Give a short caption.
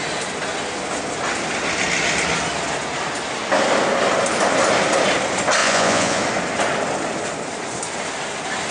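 Covered grain hopper cars rolling slowly past, their steel wheels rumbling and clacking over the rail joints.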